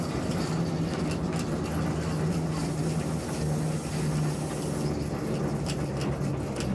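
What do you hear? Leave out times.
Gemco narrow-gauge locomotive running on the move, its engine a steady low drone with scattered light clicks.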